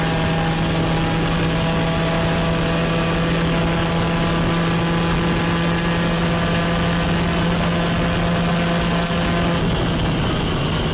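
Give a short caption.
Porsche 944 race car's inline-four engine running hard.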